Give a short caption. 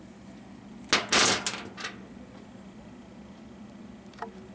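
A carbide burr bit being taken out of its clear plastic storage tube.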